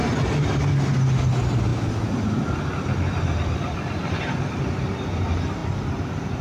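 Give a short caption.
Street traffic.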